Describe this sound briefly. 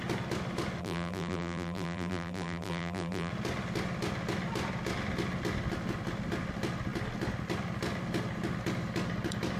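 Montesa Cota 260 trials bike's single-cylinder two-stroke engine idling steadily after a cold start, with a regular beat of firing pulses. The idle is very low, which the owner takes as a sign of good compression and no air leaks in the freshly rebuilt engine.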